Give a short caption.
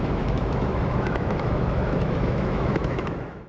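Open-air miniature train running, heard on board: a steady rumble and clatter with many small clicks.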